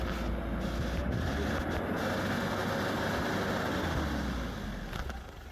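Hyundai Galloper SUV engine working hard as the vehicle crawls through deep mud on a tow line, with a strong low hum. The noise eases off over the last second or so.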